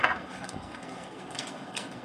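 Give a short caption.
Metal spoon scraping and clicking against the inside of a small plastic yogurt cup, an uneven string of short scrapes and taps.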